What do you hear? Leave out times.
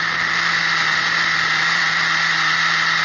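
Sport motorcycle engine running under way at steady revs.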